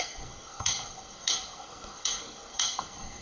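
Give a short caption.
Computer mouse clicking.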